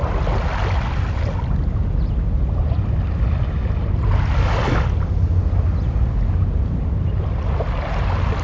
南寮港, Mituo Dist., Kaohsiung City - Small beach
Small beach beside the fishing port, Sound of the waves, Construction sound
Zoom H2n MS+XY